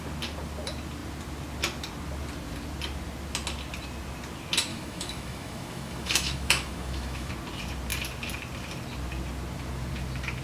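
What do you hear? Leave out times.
Scattered, irregular small metal clicks and ticks from a small wrench and screws being worked by hand on a metal lathe's top slide.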